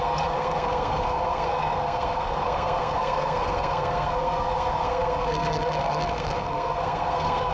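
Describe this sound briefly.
Steady wind and road noise from a road bicycle riding at speed, picked up by a camera mounted on the bike, with a steady hum running through it.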